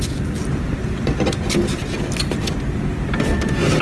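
Light plastic clicks and handling noise from an HP Laser MFP printer's paper tray, then a louder rubbing knock about four seconds in as a hand pushes on the tray. A faint steady high tone comes in shortly before the knock.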